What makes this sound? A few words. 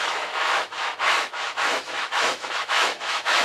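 broom scrubbing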